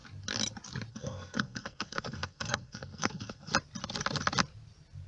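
Hand-operated gear-oil bottle pump worked in quick strokes, a run of sharp clicks, forcing gear oil up a hose into the lower unit of a Mariner 30 HP outboard. The strokes stop about four and a half seconds in.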